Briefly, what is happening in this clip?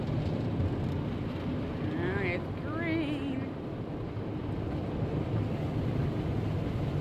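Automatic tunnel car wash heard from inside the car: water spray and foam pelting the windshield and body over a steady low rumble.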